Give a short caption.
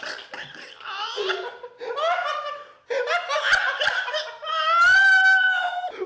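Two men laughing. It starts nearly quiet, turns into scattered short chuckles.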